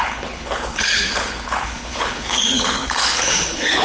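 Table tennis rally: the plastic ball clicking faintly off the rubber paddles and the table, a series of light clicks about every half second to a second.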